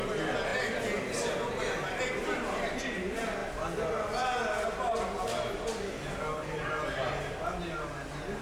Soundscapes > Urban
Trieste Mercato Coperto
The walla of some elders having a lively discussion in the little cafeteria of the "Mercato Coperto", the covered market of Trieste, Italy, winter 2025. AB omni stereo, recorded with 2 x EM272 Micbooster microphones & Tascam FR-AV2
conversation, elders, group-talking, italia, italy, market, mercado, mercato-coperto, trieste, walla